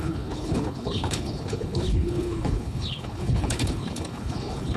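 Young racing pigeons cooing softly on a caged landing board, with some wing flutters and a few sharp knocks, notably about two seconds in and again around three and a half seconds.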